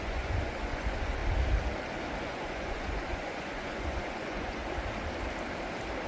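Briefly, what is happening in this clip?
Fast-flowing river rushing steadily.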